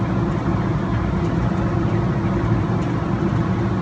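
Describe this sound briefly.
Steady low room hum.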